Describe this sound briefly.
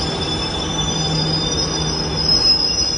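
MRT Jakarta electric train (Nippon Sharyo-built) pulling into the platform and braking to a stop, with rumble from the wheels on the track. Its motor whine falls in pitch as it slows.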